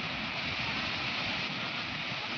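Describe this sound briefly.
Large waterfall in full flood: a steady rushing roar of heavy water pouring over a rock ledge.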